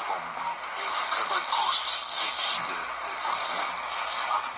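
Shortwave AM broadcast of Vatican Radio on 9705 kHz coming through a Degen DE1106 portable receiver's small speaker: a voice over steady static hiss, its sound narrow and thin.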